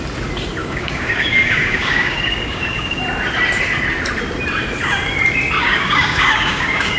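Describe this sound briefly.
A group of crimson rosellas chattering and calling, with squeaky notes and a few short held whistles.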